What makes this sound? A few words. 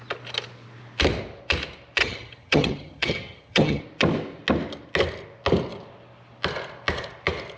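knocking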